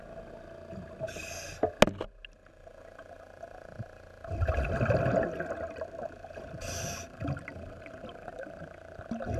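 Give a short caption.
A diver's regulator breathing underwater.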